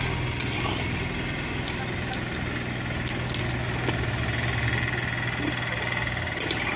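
Chana dal fritters sizzling in hot oil in a metal kadai, with several sharp clinks as a metal strainer and spatula knock against the pan.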